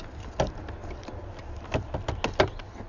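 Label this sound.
parking brake assembly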